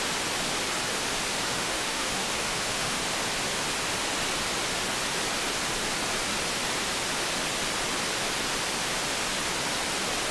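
Steady hiss with no tones or breaks, heaviest in the treble: the amplified self-noise of an MC33079 low-noise op amp in a gain-of-101 test circuit, measured at about −80 dB.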